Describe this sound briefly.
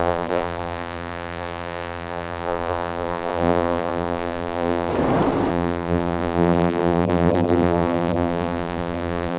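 Rain falling steadily during a thunderstorm, with thunder rumbling.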